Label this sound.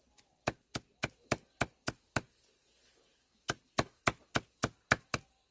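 knife chopping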